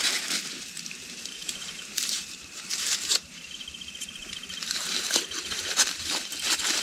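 Irregular scraping, rustling and small knocks of a stick and a metal spoon working in loose wood ash, with crinkles of aluminium foil as foil-wrapped peppers are lifted out of the embers.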